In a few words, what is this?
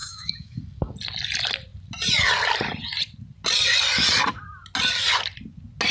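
water pouring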